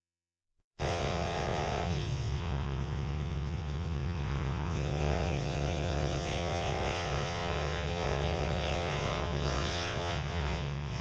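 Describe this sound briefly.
A 450cc four-stroke off-road engine revving up and down over and over while climbing a steep dirt hill.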